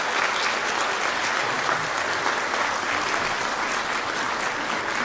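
Audience applauding steadily, a dense patter of many hands clapping that starts to fade just after the end.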